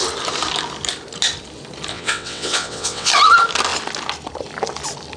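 Close-miked mouth and handling noises while eating, short clicks and hisses, with a louder sip through a drinking straw from a paper cup about three seconds in.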